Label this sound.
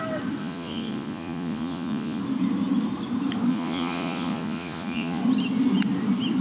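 rooster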